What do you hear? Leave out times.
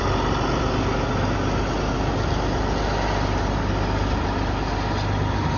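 Semi truck's diesel engine running as it pulls a lowboy trailer loaded with a combine slowly past, a steady low engine hum over road and trailer noise.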